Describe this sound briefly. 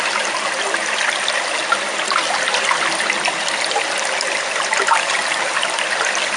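Forest stream running steadily, a continuous babble of moving water with many small splashes.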